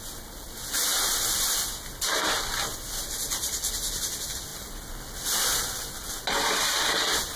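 Slotted litter scoop raking and sifting through cat litter in a litter box: four gritty, rustling bursts of scooping.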